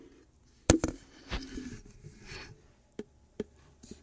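Handling noise on a wooden surface: a sharp knock about a second in, then a second strike and some rustling and scraping, and two light taps near the end.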